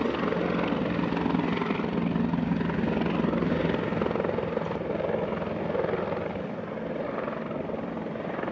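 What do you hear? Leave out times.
Bell 412 four-bladed twin-engine helicopter flying past, its rotor and turbine noise steady and loud, changing abruptly a few times as different passes follow one another.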